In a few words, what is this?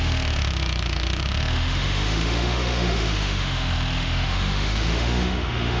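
tractor engine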